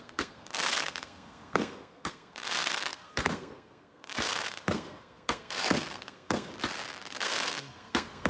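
Aerial fireworks going off in quick succession: sharp bangs of bursting shells mixed with half-second bursts of crackling, about one a second.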